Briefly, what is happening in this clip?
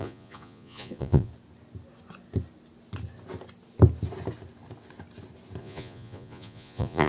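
Tarot cards being shuffled by hand, stiff cards slid and dropped onto the pile in quick, irregular clicks and slaps, with a few louder knocks now and then.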